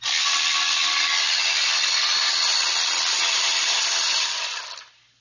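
Cordless electric ratchet running for about five seconds, spinning a loosened clutch pressure plate bolt out of the flywheel, then stopping abruptly.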